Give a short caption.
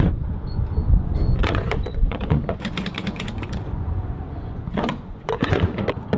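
Gas-station handling sounds: a string of footsteps, clicks and knocks.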